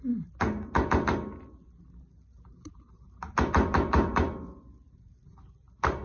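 Three quick runs of sharp knocking taps, about four to six taps in each run, one about half a second in, one near the middle and one near the end.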